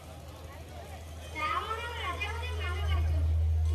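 A voice amplified through the stage loudspeakers, heard in a short phrase about two seconds in, over a steady low hum that swells louder near the end.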